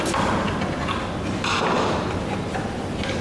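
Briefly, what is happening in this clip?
About six irregular knocks and clicks, each with a short ringing tail, from objects being handled and set down.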